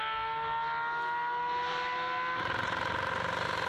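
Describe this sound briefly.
Porsche 911 GT3 rally car's flat-six engine at full attack.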